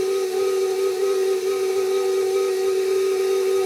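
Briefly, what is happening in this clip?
KitchenAid Professional 5 Plus stand mixer running at a constant speed, its motor giving a steady whine with a hiss over it, as the flat beater works a thick ground-meat mixture.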